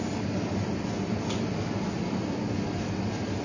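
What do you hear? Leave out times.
Steady low hum of a supermarket's refrigerated display cases and ventilation, with a few faint clicks.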